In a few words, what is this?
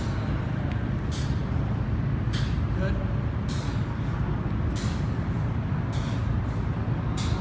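turf scuffing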